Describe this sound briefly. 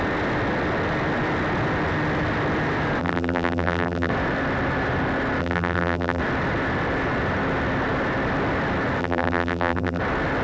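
A radio-controlled model airplane's motor and propeller, heard from a camera on board.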